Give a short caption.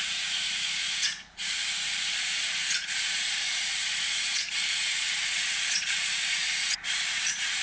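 Gravity-feed compressed-air paint spray gun hissing as it sprays paint.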